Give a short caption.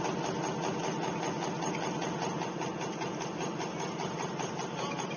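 High-speed mechanical punch press running continuously, stamping in a rapid, even rhythm over a steady motor hum.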